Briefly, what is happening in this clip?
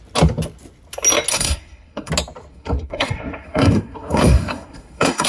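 Irregular metal clinks, knocks and rattles as a pedicure spa chair's steel frame is jostled on its base to line its holes up with upright bolts.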